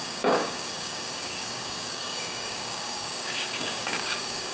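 Two sharp knocks about half a second apart from metal parts of a push mower's blade assembly being handled, then a few faint light clicks near the end.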